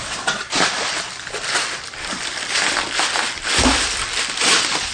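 Bubble wrap and plastic packaging crinkling and rustling as a wrapped item is handled and lifted out of a cardboard shipping box, with a dull thump about three and a half seconds in.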